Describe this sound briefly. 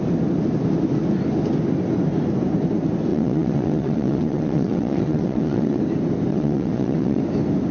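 Cabin noise inside a Boeing 737-400 in flight, heard from a seat over the wing: its CFM56 jet engines and the airflow past the fuselage make a steady, dense low rumble that does not change.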